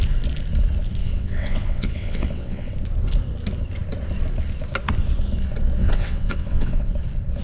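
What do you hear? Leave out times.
Low, gusting wind rumble on the microphone of a camera moving alongside a mountain bike, with scattered sharp clicks and rattles from the bike.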